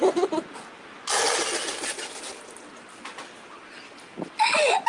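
People laughing and squealing in short bursts at the start and again near the end. About a second in, a sudden short rushing hiss fades away over about a second.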